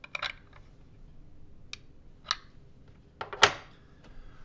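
Scattered light metallic clicks and clinks of a nut, shims and hand tools being handled while a sensor is shimmed and bolted down. The loudest is a sharp clack about three and a half seconds in.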